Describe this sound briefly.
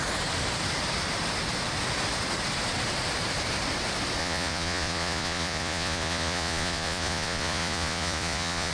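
Steady, loud rush of floodwater pouring over a dam's spillway and churning in the pool below, the river running high after heavy rain.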